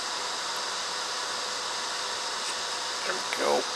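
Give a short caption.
A steady whirring hiss with a faint hum.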